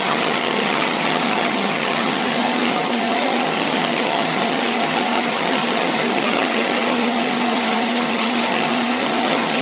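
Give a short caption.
Commercial salad and vegetable washer running: water churning and bubbling in its stainless-steel tank over a steady machine hum.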